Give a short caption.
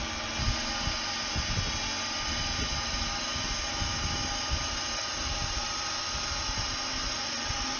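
Cordless drill mounted in a StrongArm magnetic drill base, drilling into the steel side of a gun safe under steady load.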